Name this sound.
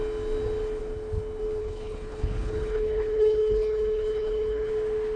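singing bowl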